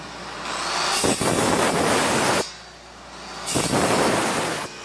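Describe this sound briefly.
Sidewinder circular saw cutting through a wooden board.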